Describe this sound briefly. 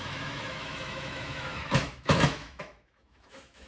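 Cordless drill driving the mounting bolts down through the cabinet into the top of an over-the-range microwave.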